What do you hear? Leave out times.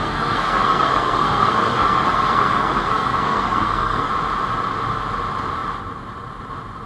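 Honda CBR600F4i sport bike's inline-four engine accelerating.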